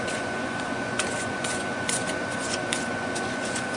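Round cardstock tarot cards being shuffled by hand, a soft, irregular run of small clicks and slides as the cards slip over one another. A faint steady high-pitched whine sits underneath.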